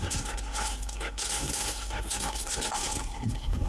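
Two dogs panting at feeding time, with short crunching sounds from gravel and dry kibble in a steel bowl, loudest in a couple of clusters in the middle.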